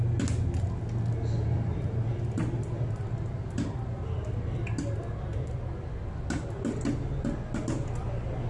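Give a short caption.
Popcorn popping under the glass lid of an electric pot: scattered sharp pops with irregular gaps, a few quick runs of pops, over a low steady hum. The pot is already full of popped corn, so these are the last kernels popping as the batch finishes.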